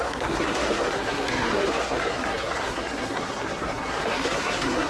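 Shallow river water running steadily over a riffle: an even, unbroken hiss.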